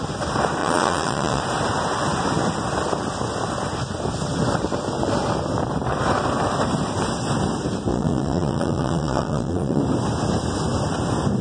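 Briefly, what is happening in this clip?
Steady rushing wind noise on the microphone while moving downhill, mixed with the hiss and scrape of snowboard and ski edges sliding over packed snow.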